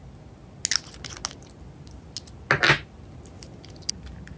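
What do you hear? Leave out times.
Small nail polish bottles handled and their screw caps twisted: scattered light clicks, a quick cluster of ticks, and one short, louder rasping twist of a cap.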